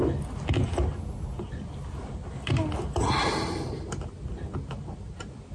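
Small scattered clicks and taps of a metal pick and a rubber carburettor diaphragm being worked onto its piston. The loudest clicks come a little under two and a half seconds in, followed by a short rubbing scrape.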